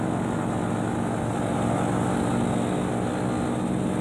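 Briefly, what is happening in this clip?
Motorcycle engine running steadily under way.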